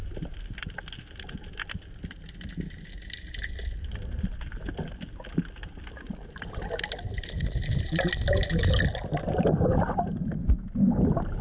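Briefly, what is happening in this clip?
Muffled underwater rumble and sloshing of moving water, recorded by a camera held underwater, rising and falling in uneven surges with a few brief higher hissing patches.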